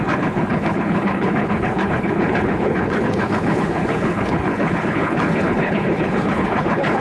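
Steam locomotive working hard, its exhaust chuffing in a quick, even rhythm.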